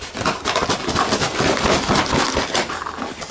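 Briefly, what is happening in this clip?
Cardboard box and white packing paper rustling and crinkling as a boxed model is pulled from a shipping carton and handled, with scrapes and taps.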